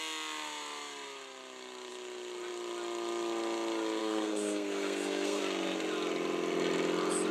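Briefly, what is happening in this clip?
Engine of a portable fire pump winding down from full revs.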